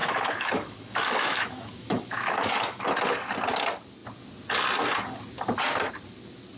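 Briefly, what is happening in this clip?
HP Smart Tank 720/7001 inkjet printer running a level 2 printhead cleaning cycle: its internal mechanism makes stop-and-start mechanical noise in short runs.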